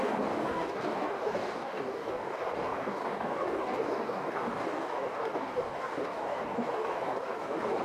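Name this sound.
river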